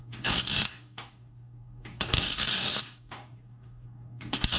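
MIG welder arcing in three short bursts of crackling and sputtering as beads are laid along a crack in a Jeep exhaust manifold. The welder is running low on shielding gas, which the welder's owner suspects, leaving a porous, spattery weld.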